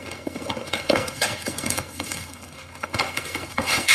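A cardboard box being opened and handled, and the plastic-wrapped metal parts of a single-burner propane camping stove rattling and clinking as they are pulled out, with scattered clicks and a sharp clatter near the end.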